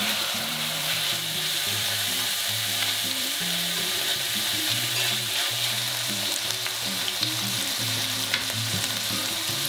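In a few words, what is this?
frying meat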